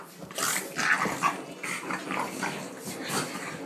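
A French bulldog and a Boston terrier puppy play-fighting, growling in short, irregular bursts.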